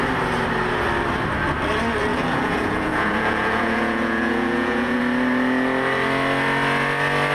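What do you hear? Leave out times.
Porsche 911 RSR's flat-six racing engine heard from inside the car at full throttle, its pitch climbing through the revs.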